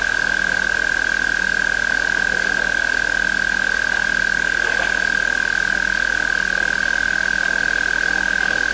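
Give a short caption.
Dense, unbroken frog chorus at a waterhole, a steady high-pitched drone.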